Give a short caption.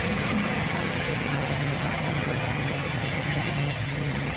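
Busy roadside street noise: traffic running past, with people's voices mixed in, at a steady level.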